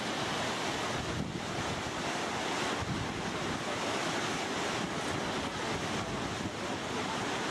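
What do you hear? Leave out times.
Steady rush of a waterfall and the whitewater river below it, with wind buffeting the microphone.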